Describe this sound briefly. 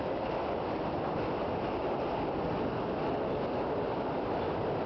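Freight train of autorack cars rolling past at close range: the loud, steady noise of steel wheels on the rails.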